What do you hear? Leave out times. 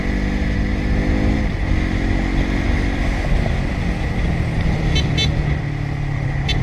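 Motorcycle engine heard from the rider's seat while riding on a highway.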